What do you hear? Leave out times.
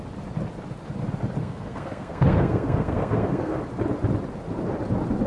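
Thunderstorm.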